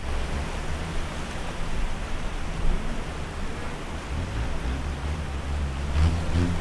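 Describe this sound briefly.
Small waves breaking and washing up the sand at the water's edge, with wind buffeting the microphone in a heavy, uneven rumble.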